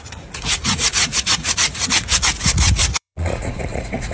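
A cat's claws scraping rapidly and repeatedly on concrete pavement, about five strokes a second, cut off suddenly about three seconds in.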